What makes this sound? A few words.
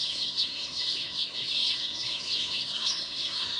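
birds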